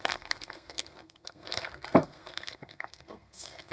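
Wrapping paper crinkling in irregular crackles as its corners are folded in by hand around a ball. One crackle about halfway through is louder than the rest.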